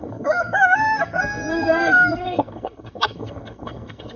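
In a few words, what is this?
rooster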